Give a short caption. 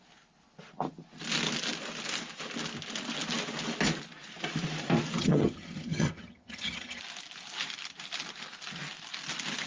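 Clear plastic packaging bag crinkling and rustling as a foam model-airplane part is unwrapped, in long stretches with short pauses.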